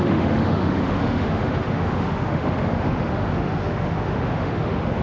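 Steady city traffic noise: a continuous low rumble of passing vehicles with no distinct events standing out.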